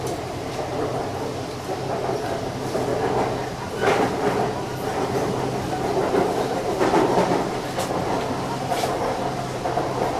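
BTS Skytrain electric train running between stations, heard from inside the car: a steady electric hum over the rumble of wheels on the rails, with scattered sharp clicks from the track.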